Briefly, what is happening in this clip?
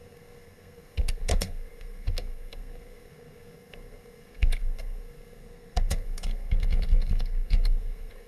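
Computer keyboard typing in short, irregular bursts of keystrokes, with a faint steady hum underneath.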